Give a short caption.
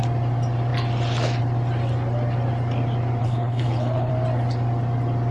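A steady low hum throughout, with a few sharp clicks and a couple of short rasps of scissors snipping through denim.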